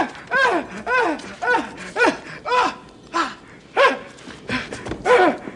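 A man screaming in short, repeated yelps, about two a second, each rising then falling in pitch: panicked cries of a man whose hat is on fire.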